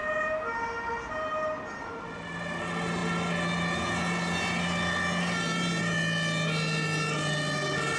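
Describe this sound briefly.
German two-tone emergency horns (Martinshorn) sounding, alternating steadily between a high and a low pitch.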